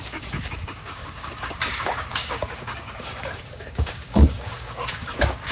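American bully dog panting steadily, with a few short knocks near the end.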